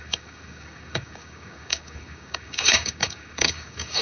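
Paper being handled up close: a series of short, sharp crinkles and taps as small paper cards are moved and a folded paper slip is opened, the loudest crinkle about three seconds in.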